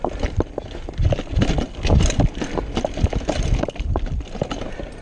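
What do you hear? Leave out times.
Mountain bike rattling down a rocky dirt trail: a steady stream of irregular clicks and knocks from the bike jolting over stones, with tyres crunching on dirt and dry leaves.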